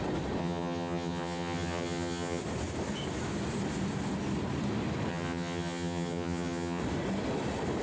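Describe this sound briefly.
Freight train of covered hopper cars rolling past close by: a steady loud rumble with wheels clattering on the rails.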